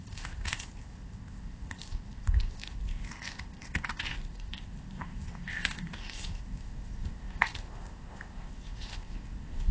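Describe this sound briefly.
Fine-tipped pen writing close to the microphone.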